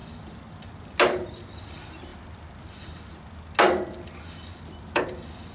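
Three sharp metal clunks from the ER32 collet chuck and its cast-iron backing plate being handled on the lathe spindle: one about a second in, another about two and a half seconds later, and a softer one near the end. They come while the fit of the plate on its newly machined register is being checked, a firm fit with slight play.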